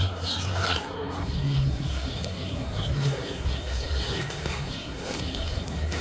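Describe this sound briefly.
Hands squeezing and working wet grated vegetable in a plastic colander: soft squishing and rustling.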